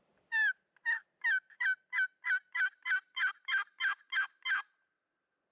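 Turkey call sounding a series of about a dozen loud hen yelps, evenly paced at about three a second, each note breaking downward, ending about four and a half seconds in.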